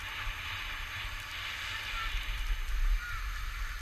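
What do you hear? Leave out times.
Wind buffeting a GoPro's microphone during a ski run: a low rumble throughout. Over it.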